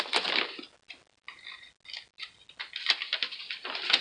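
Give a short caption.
Paper catalog pages rustling and crinkling as they are handled, turned and unfolded, in two spells.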